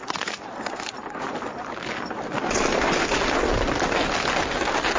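Wind buffeting the camera microphone on open ice, with dense crackling and a deep rumble that grows louder a little over halfway through.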